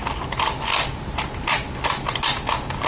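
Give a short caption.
Plastic 3x4x5 cuboid twisty puzzle being turned fast in a timed speedsolve.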